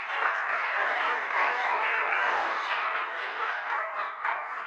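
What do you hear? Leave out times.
Audience applauding steadily, many hands clapping together.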